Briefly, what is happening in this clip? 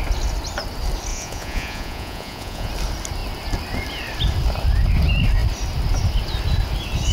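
Wind gusting over the microphone in irregular low rumbles, with small birds chirping and whistling in the surrounding trees throughout.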